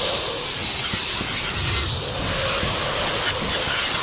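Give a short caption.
Electric angle grinder with a disc grinding across a flat A36 steel plate, a steady hissing, scraping whine as it takes the mill scale off the bare metal.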